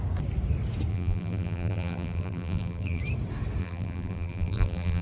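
Outdoor ambience: a steady low rumble with one short bird chirp about three seconds in.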